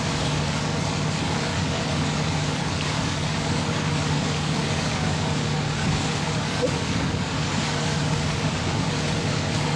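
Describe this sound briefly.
Steady machinery hum from a moored ship, with a constant low drone under a haze of wind and water noise.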